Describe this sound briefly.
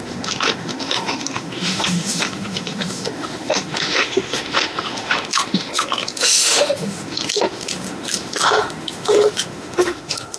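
Close-miked chewing of chewy rice-cake tteokbokki: wet, sticky mouth sounds and small clicks at an irregular pace.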